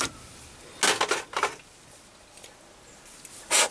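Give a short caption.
A run of separate metallic clicks and knocks from handling a stopped lathe's three-jaw chuck as a small brass part is loosened and taken out of the jaws.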